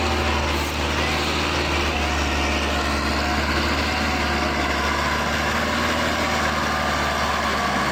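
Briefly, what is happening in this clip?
Massey Ferguson 385 tractor's four-cylinder diesel engine running hard under heavy load as it pulls a loaded sugarcane trolley. Its note is steady.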